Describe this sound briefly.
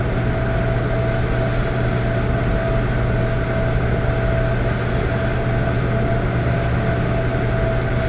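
Electric fireplace running.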